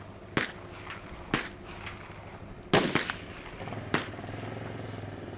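Gunfire from a shooting range: four separate sharp shots about a second apart, the third the loudest.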